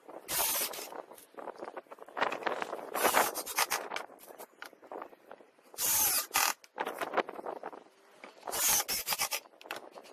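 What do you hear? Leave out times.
Pallet-wood boards being handled and scraped on a workbench during assembly.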